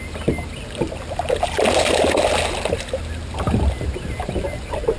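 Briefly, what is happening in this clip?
Small waves lapping and slapping against a fiberglass bass boat's hull while a hooked bass is played on rod and reel, with a few louder splashes at intervals.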